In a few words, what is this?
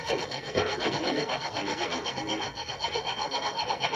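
rasp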